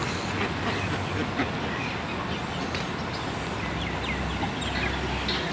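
Mallards and white domestic ducks quacking softly now and then, over a faint steady outdoor background hiss.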